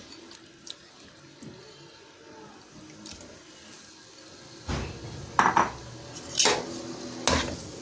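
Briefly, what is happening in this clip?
Raw chicken strips going into oil in a nonstick wok.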